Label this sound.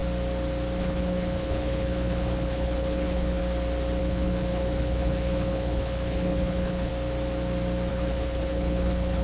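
electrical hum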